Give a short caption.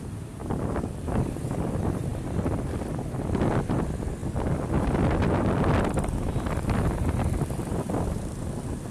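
Wind buffeting the microphone of a moving motorbike in street traffic, in uneven gusts, over the running of motorbike engines.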